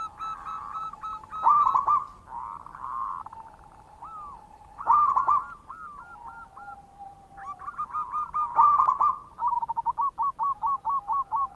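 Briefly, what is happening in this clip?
Zebra dove (perkutut) cooing: loud accented coos alternating with long rolling runs of rapid staccato coo notes, repeated several times.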